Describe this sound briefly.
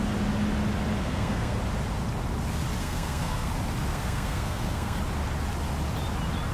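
Steady road traffic with wind buffeting the microphone.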